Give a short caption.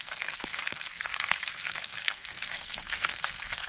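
Fish pieces deep-frying in hot oil in an iron pan over a wood fire: a steady, dense sizzle full of fine crackles.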